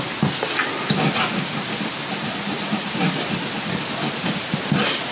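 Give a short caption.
Visionnaire fountain pen nib scratching faintly across paper in short strokes as cursive letters are written. The nib gives a little feedback on the paper, not buttery smooth.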